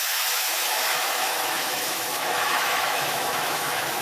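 Red wine vinegar hitting a hot stainless-steel pan, sizzling and boiling hard with a loud, steady hiss.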